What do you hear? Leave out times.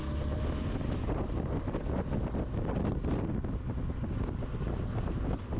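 Strong gusty wind buffeting the microphone during a ride, a dense steady rumble. Underneath it is a faint whine that drifts slowly up and down in pitch.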